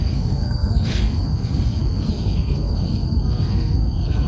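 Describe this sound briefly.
Outdoor park ambience: insects trilling in a steady high-pitched drone over a low, steady rumble, with scattered faint bird calls.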